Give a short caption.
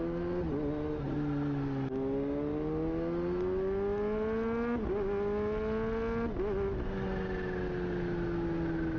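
Kawasaki Z H2's supercharged inline-four, heard from the rider's seat through an aftermarket titanium exhaust.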